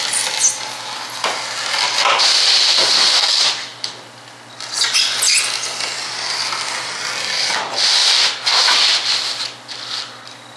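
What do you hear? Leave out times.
Knife dragging along the edge of a sheet laid on a workbench, cutting out a pattern: spells of scraping and rustling strokes with short pauses, and a few light knocks and clicks as the sheet is handled.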